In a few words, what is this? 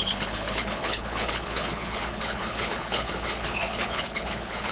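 truck engine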